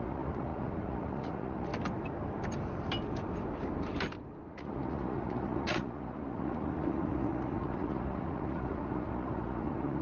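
Steady airliner cabin noise, with a scatter of sharp plastic clicks and knocks as the seat's side console lid and fold-out tray table are handled and unfolded, the loudest a little before the middle and about a second later.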